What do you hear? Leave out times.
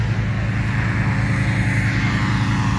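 An engine running steadily at a constant speed, a loud even drone with a fine regular pulse.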